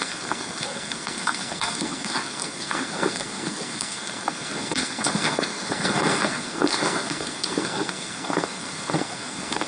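Cow moose and calf browsing willows: faint, irregular crunching and clicking as they chew the twigs, with a sharper click just after four and a half seconds in and a thicker run of crunching around six to seven seconds.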